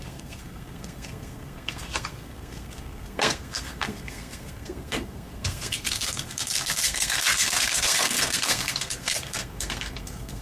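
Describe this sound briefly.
Scattered light taps and clicks of trading cards and packs handled on a tabletop.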